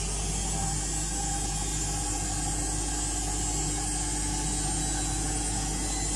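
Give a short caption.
Arctic L800TA front-loading washing machine running a wash: its motor whirs steadily as the drum turns.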